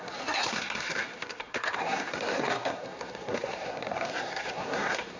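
Skateboard wheels rolling over stone paving, with several sharp clacks of the board popping and slapping down on the ground.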